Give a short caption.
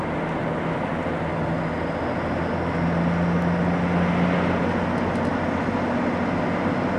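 Car engine and tyre noise heard from inside the cabin while driving.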